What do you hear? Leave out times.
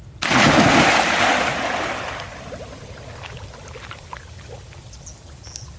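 A person jumping into the water.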